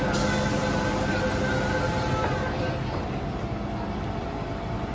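An MTR M-train's sliding passenger doors closing at the platform. A steady door-closing warning tone sounds and stops about three seconds in, over the low hum of the standing train.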